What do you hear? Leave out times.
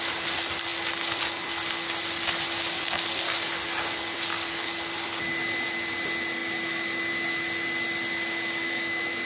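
Vacuum cleaner running steadily through a cyclone pre-filter, its nozzle sucking up fine dust and grit, which crackles and ticks up the tube.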